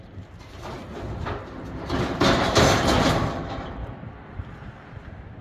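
A steel pickup truck bed scraping along a steel trailer deck as it is pushed off. A few light knocks come first, then a loud grinding slide about halfway through that fades within a couple of seconds.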